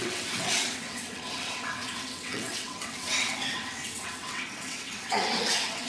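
Water running and splashing in a small bathroom as a toddler's face is washed by hand, with a brief louder sound about five seconds in.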